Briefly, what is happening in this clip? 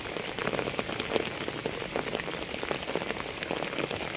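Steady rain falling on a surface: an even hiss thick with the patter of individual drops.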